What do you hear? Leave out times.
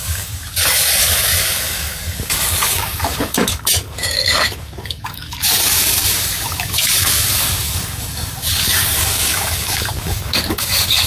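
Steel axe blade rubbed back and forth on a wet sharpening stone.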